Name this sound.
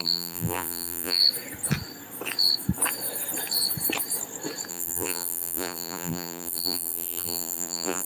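cricket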